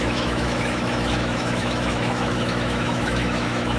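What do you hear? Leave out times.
Aquarium filter running: a steady wash of moving water over a low, even motor hum.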